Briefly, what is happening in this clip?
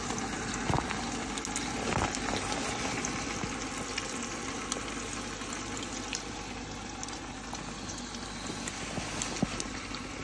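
Eggs frying in a cast-iron pan on a small wood-burning stove: a steady sizzle with occasional sharp clicks and pops.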